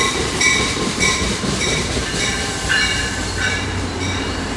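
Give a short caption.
Metro-North commuter train pulling into an underground station.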